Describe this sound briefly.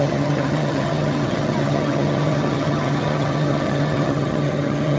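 ZTM-D1300 high-speed paper slitter rewinder running at a steady speed while slitting and rewinding sticker paper: a constant machine hum with a clear steady tone.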